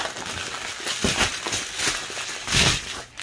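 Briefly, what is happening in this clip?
Small plastic bags of diamond-painting drills crinkling and rustling as they are handled and shuffled.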